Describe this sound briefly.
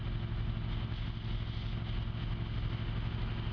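Parked fire truck's engine running steadily with a low drone, and a steady hiss over it from a fire hose spraying water onto rubble.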